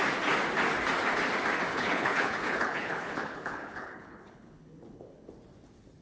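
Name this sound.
applause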